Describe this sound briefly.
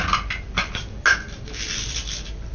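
Hard plastic toy food pieces clicking and tapping as they are picked up and set down, with brief soft rustling between. There are a handful of separate sharp clicks.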